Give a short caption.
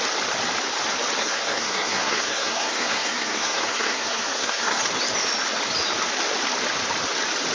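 Steady, even rushing hiss that does not change.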